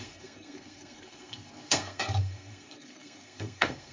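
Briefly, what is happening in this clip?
Potato fries sizzling in hot oil in a metal kadai, with several clinks and knocks of a metal utensil against the pan in three groups.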